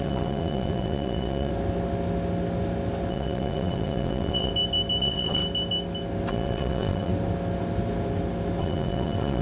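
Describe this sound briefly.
Diesel engine of a GMCU-15 diesel-electric locomotive running steadily, heard from the locomotive's own front platform while it moves slowly along yard tracks.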